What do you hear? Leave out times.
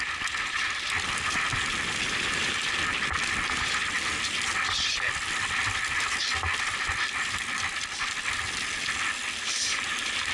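Mountain bike rolling over sandstone slickrock: a steady hissing rush of tyre noise, with scattered knocks and rattles from the bike over bumps in the rock.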